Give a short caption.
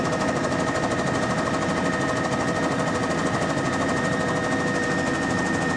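Helicopter in flight heard from inside the cabin: steady, loud rotor and engine noise with several steady whining tones running through it.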